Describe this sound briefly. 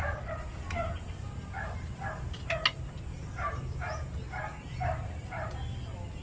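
Bird calls in the background.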